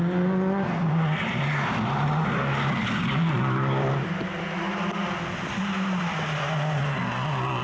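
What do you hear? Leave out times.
Subaru WRX (VA) rally car's turbocharged flat-four engine driven hard on a special stage.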